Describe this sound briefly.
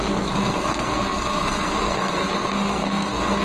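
Food processor motor running steadily, kneading samosa dough of flour, oil and water as it clumps and tumbles around the bowl. The dough is nearly done, just starting to come together into a ball.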